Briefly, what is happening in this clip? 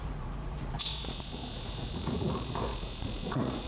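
Scuffling and soft knocks from a small dog playing with a tennis ball on a tiled floor.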